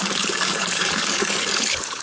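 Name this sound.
water spout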